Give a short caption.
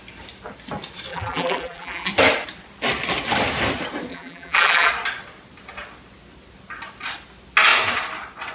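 Intermittent metallic clinks, clunks and short scrapes from a wrench working the upper control arm bolts of a Mustang II independent front suspension, as the bolts are loosened and the A-arm is shifted to set caster and camber.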